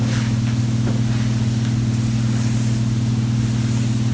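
A steady low hum that holds one pitch, with nothing else of note.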